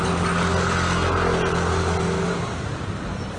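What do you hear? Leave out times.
Busy street traffic.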